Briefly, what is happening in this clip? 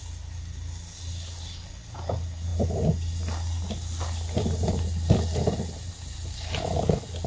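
Steady high hiss over a low hum.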